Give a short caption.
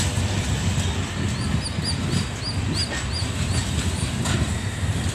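Passenger train coaches rolling past on the track with a steady low rumble and scattered wheel clicks.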